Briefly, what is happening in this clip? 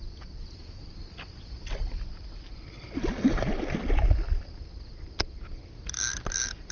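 Water sloshing as a landing net with a hooked carp is moved through shallow lake water.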